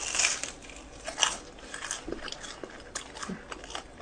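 Biting into a crispy deep-fried Korean croquette (goroke): a crunch of the fried bread crust in the first half-second, then close-up chewing with small scattered crunches.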